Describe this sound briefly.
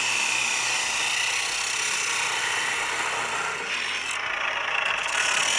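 Makita abrasive cut-off (chop) saw running at full speed, its half-worn abrasive wheel cutting through steel tubing in a shower of sparks.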